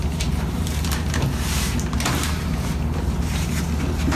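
Paper instant-oatmeal packets rustling and crinkling in hands, a scatter of short crackles, over a low steady hum.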